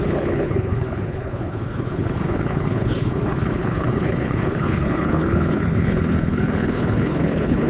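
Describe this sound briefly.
Motorcycle engine pulling away from a stop and riding on, its pitch repeatedly rising and falling with throttle and gear changes over a steady low rumble.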